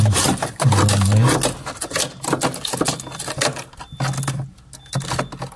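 Irregular sharp clicks and taps of a small hand tool picking and chipping at ice at the back of a refrigerator compartment, clearing the drain hole that has frozen over and made water leak out under the fridge.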